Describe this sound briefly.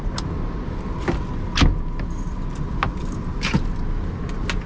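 Steady low hum and rumble inside a stationary Amtrak Viewliner II sleeping car, with a faint steady whine. Over it come scattered clicks and knocks and brief rustles as the roomette's sliding door latch is worked and its curtains are drawn across.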